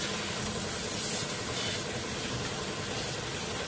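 Pressure washer running, with a steady hiss of water spray over a low machine hum.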